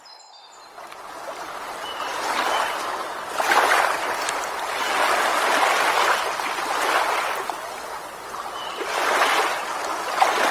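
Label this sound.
water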